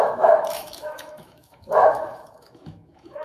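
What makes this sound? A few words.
dog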